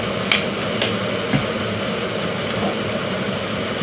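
A steady rumbling hum of kitchen background noise, with two sharp clicks about half a second and a second in as ketchup is squeezed from a plastic bottle into the stew pot.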